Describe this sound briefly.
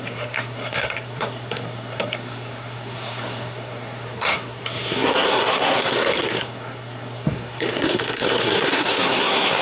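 N gauge model freight train running on the track.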